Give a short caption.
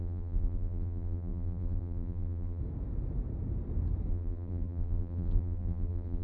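Steady low road and engine noise inside a moving car's cabin.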